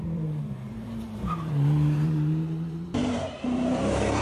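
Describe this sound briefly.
Car engine revving hard while its tyres spin and squeal in a burnout.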